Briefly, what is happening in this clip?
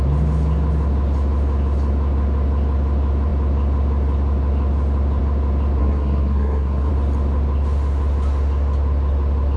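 Steady low engine drone with a constant hum, unchanging throughout, from an idling heavy vehicle.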